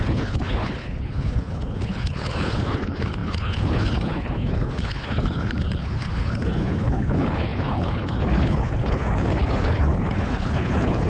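Wind buffeting the microphone of a camera carried by a skier speeding downhill: a loud, steady low rumble, with the skis scraping and chattering over chopped-up snow.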